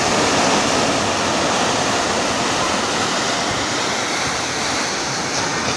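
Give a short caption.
Sea surf breaking and washing over the boulders of a rocky seawall: a steady, continuous rush of waves.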